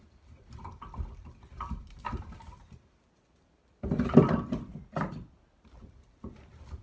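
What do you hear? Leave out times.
Split birch firewood being pulled from a canvas log carrier and stacked into a wooden wood box: irregular wooden knocks and clunks as logs land on one another and on the box, about half a dozen of them louder, with quieter scraping between.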